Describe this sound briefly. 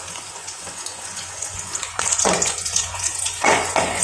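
Batter-coated chicken pieces deep-frying in hot oil in a metal kadai on medium flame, crisping up: a steady, fairly quiet sizzle.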